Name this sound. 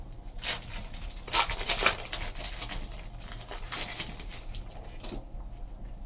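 card pack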